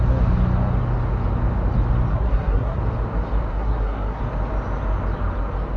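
A vehicle engine running: a steady low rumble with a humming tone that fades out after about three seconds, under an even rushing noise.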